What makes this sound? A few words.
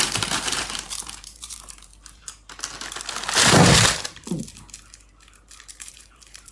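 plastic wrap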